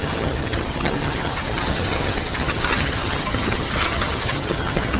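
Mountain bike tyres rolling over a trail of dry fallen leaves: a steady crackling rustle, with scattered clicks and knocks from the bike.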